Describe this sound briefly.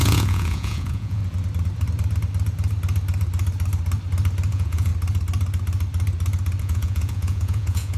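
1998 Harley-Davidson Dyna Wide Glide's Evolution V-twin running steadily at idle after a carburetor and intake manifold rebuild, choke off.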